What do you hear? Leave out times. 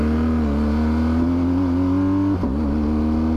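BMW GS Adventure motorcycle engine accelerating hard up through the gears.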